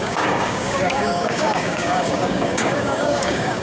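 Scattered, faint voices of people talking, with a sharp knock about half a second in.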